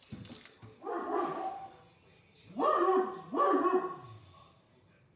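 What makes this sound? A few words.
airbrush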